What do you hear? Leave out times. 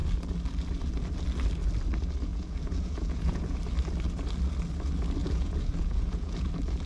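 Steady low rumble of riding an e-bike: wind buffeting the microphone and rolling noise, with a steady low hum underneath and a few light clicks.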